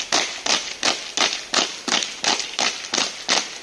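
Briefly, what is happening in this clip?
Boots striking the ground in drill footwork.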